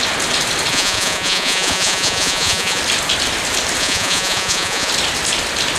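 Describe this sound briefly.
Steady rain falling: a constant hiss with many small, sharp drop ticks scattered through it, even in level throughout.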